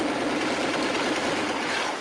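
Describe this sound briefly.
Motorcycle engine running steadily and loudly.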